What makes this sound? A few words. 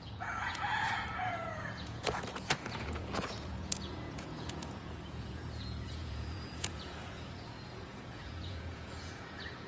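bird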